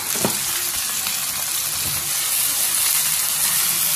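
Cubes of pork belly sizzling steadily as they sauté with onions and garlic in a hot pan, stirred with a wooden spatula that knocks against the pan twice in the first half-second.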